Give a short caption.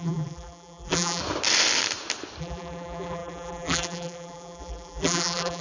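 Roman candle fireworks firing.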